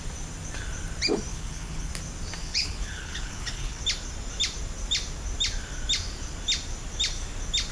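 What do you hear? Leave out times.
Birds calling: sharp, high chirps come in irregular runs.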